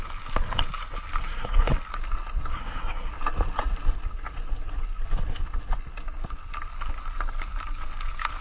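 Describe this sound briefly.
Riding a bicycle: steady rumble of tyres and wind on the microphone, with frequent small knocks and rattles from bumps in the road.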